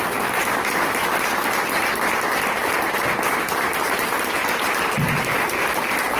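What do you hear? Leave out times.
Audience applauding, many hands clapping steadily.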